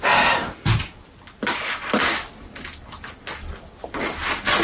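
Furniture packaging being handled and opened: faint, scattered rustling with a few soft knocks.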